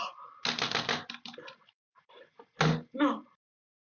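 A computer keyboard or desk being struck rapidly, about eight strokes a second, under a frustrated voice. About three seconds in comes a single heavy thump.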